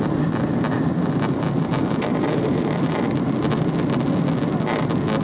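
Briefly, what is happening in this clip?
Boeing 777 cabin noise heard from a passenger seat: a steady rumble of the jet engines and rushing air as the airliner climbs out after takeoff.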